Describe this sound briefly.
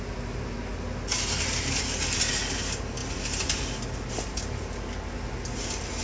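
An aluminium foil pan and a wire oven rack are handled as the pan goes into an oven.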